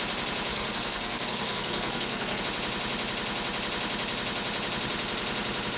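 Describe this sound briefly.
Top-loading washing machine running with a loud, fast, continuous rattling knock that keeps the same pace throughout.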